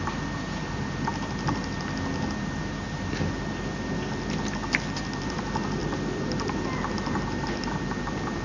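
Domestic cat chattering at birds, the excited 'hunting sound' of a cat watching prey it cannot reach: a few short runs of quick, soft clicks.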